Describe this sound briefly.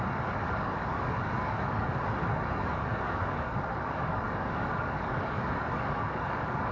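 Tyre and road noise from a 2010 Lexus IS250 driven at highway speed, heard from inside the front wheel well: a steady, loud rush with no distinct knocks or clunks from the suspension.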